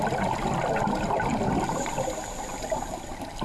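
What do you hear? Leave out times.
Underwater sound of a scuba diver breathing through a regulator, heard through the camera housing.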